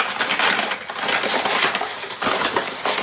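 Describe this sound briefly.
Cardboard and plastic blister packaging being handled: a long white cardboard box scraping open and carded toy cars rustling and clicking against each other.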